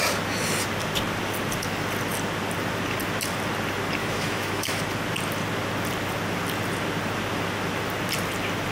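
A person slurping and chewing ramen noodles, with a slurp right at the start and a few short sharp clicks scattered through, over a steady low hum.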